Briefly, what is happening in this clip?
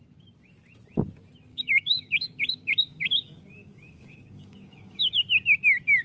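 Common iora (cipoh) singing.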